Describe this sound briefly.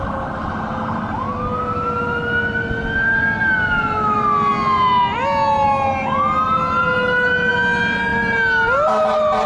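Fire engine sirens. First a fast yelping siren with long horn blasts over the truck's diesel engine, sliding into one long falling wail.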